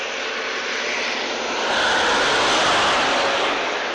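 Aircraft flying over: a loud, even engine roar that swells to its peak about two to three and a half seconds in, then begins to fade.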